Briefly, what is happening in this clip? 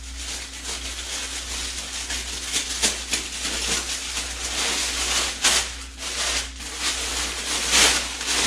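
Wrapping paper and a plastic bag crinkling and rustling in irregular bursts as a parcel is unwrapped by hand, over a steady low hum.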